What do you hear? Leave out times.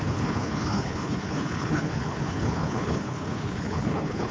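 Engine and road noise of a coach bus cruising at motorway speed, heard from inside the driver's cab: a loud, steady rumble.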